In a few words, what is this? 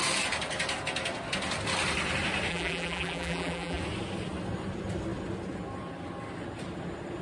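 sawmill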